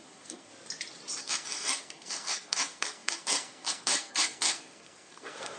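Quick, rhythmic rubbing strokes by hand, about four a second. They start about a second in and stop near the five-second mark.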